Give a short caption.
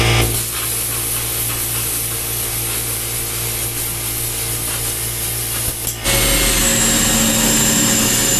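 Handheld plasma cutter cutting steel plate, a steady hiss over the machine's hum, in several stretches.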